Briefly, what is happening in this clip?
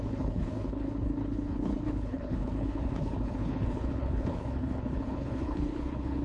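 Suzuki DR-Z400E's single-cylinder four-stroke engine running under load on a dirt trail, its revs rising and falling with the throttle. Light knocks and rattles from the bike come over the rough ground.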